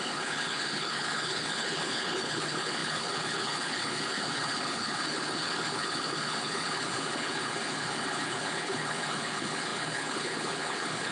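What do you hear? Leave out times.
1997 Sodick AP500 CNC wire EDM machine running.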